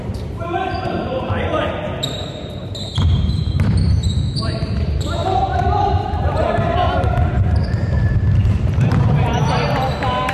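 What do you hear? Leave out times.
Indoor basketball game echoing in a large gym: the ball bouncing on a hardwood floor, shoes squeaking, and players calling out.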